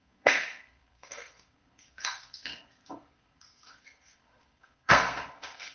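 Eggs being cracked open with a fork and emptied into a glass blender jug of milk: a few sharp cracks on the shell, the loudest near the end, with small splashes and drips between.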